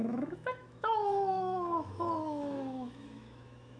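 Baby vocalizing: two drawn-out, high cooing sounds, each falling in pitch, about a second in and about two seconds in.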